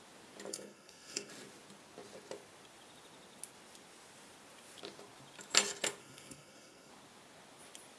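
Drawing tools handled on a desk: a steel ruler and a metal drawing compass picked up and set down, making a few scattered clicks and taps. The loudest is a sharp clack about five and a half seconds in.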